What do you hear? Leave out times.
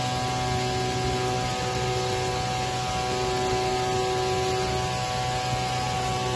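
Brush cutter engine test bench running steadily.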